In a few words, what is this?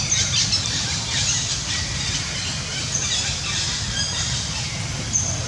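bird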